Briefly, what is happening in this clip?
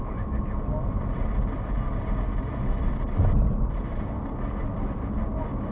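Road and engine noise inside a moving car's cabin, a steady rumble.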